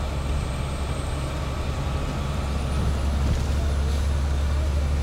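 Tour bus engine and road noise heard from inside the moving bus: a steady low rumble.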